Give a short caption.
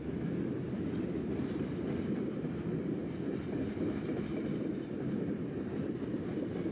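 Freight cars of a long mixed freight train rolling past at close range: the steady noise of steel wheels running on the rails, with no break.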